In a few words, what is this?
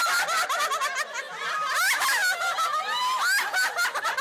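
laughter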